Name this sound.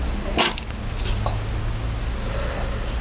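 dog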